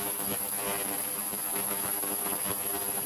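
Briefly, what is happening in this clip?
Steady electric buzz from a jeweller's electric bath tank.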